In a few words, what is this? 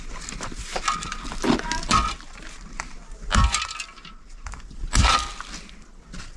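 impacts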